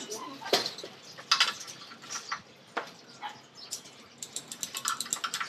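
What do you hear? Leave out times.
Small caged birds chirping in short, scattered calls, mixed with sharp clicks and knocks from a door being opened and handled.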